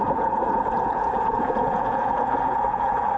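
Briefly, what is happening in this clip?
Underwater sound inside a large aquarium tank.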